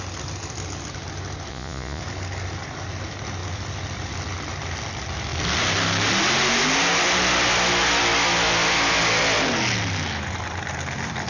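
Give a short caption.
Drag racing car engines idling steadily.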